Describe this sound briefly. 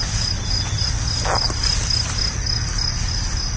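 Insects chirping in a high, steady, evenly pulsed trill, over a low rumble.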